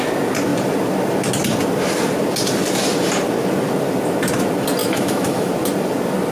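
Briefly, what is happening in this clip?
Computer keyboard typing: scattered keystrokes in short runs with pauses between them, as lines of dialogue are typed in.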